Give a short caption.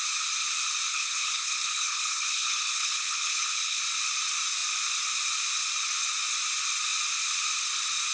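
Insects chirping faintly in short repeated trills, with scattered short animal calls.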